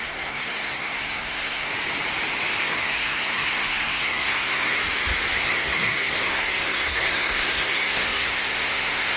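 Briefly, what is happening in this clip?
Dzhur-Dzhur waterfall.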